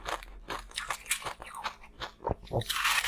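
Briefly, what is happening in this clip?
Close-miked biting and chewing of foamy, rainbow-dyed ice: a dense run of crisp crunches.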